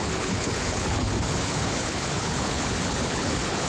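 Muddy floodwater rushing in a fast torrent along a street: a steady, even rushing noise.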